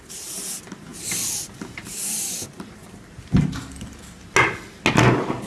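Paracord being pulled by hand through a rope core, swishing in three short rubs, then a few sharp knocks near the end.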